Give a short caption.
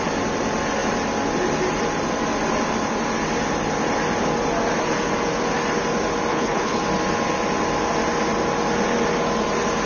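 Computerized single-needle quilting machine running while it stitches a comforter: a steady mechanical whir with a constant whine over a hiss.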